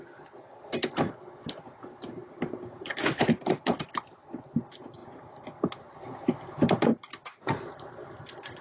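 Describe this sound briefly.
Wrench working the mounting nuts of a clutch master cylinder under a van's dashboard: irregular metallic clicks and knocks of the tool on the nuts and studs, with rustling handling noise in between.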